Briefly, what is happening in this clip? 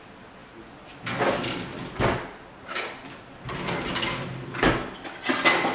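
A wooden kitchen drawer is pulled open and rummaged through, with utensils clattering inside.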